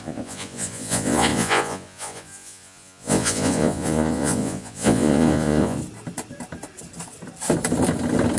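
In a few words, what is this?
dishwasher pump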